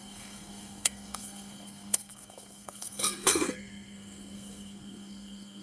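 Stainless steel cookware clinking: a couple of sharp clinks, then a louder short clatter of a steel pot lid and spoon about halfway through, over a faint steady hum.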